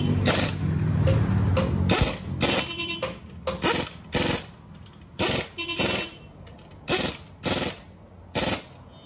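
Pneumatic impact wrench on a car's wheel lug nuts. It runs continuously for about two and a half seconds, then fires a string of about a dozen short bursts.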